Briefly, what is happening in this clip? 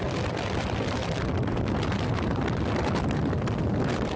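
Motorcycle riding along a road: the engine running steadily under wind rushing over the microphone.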